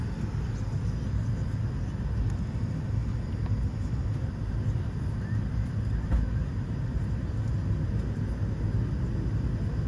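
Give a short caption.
Steady low rumble inside a parked airliner's cabin.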